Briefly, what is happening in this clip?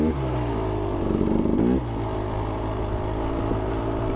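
2016 KTM 300 XC-W's single-cylinder two-stroke engine being ridden off-road. Its pitch rises and falls repeatedly as the throttle is opened and closed, with a brief drop in level late on.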